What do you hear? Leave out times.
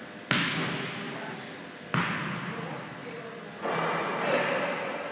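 Tennis ball struck by racket and bouncing on an indoor hard court, each sharp pop echoing around the large hall.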